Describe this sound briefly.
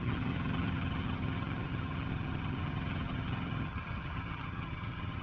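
Yamaha XT1200Z Super Ténéré parallel-twin engine through a LeoVince slip-on exhaust with its dB-killer fitted, heard from the tail of the bike while riding uphill.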